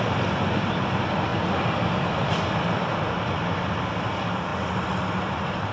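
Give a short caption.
Rumbling rail and street traffic noise, like a passing tram or train.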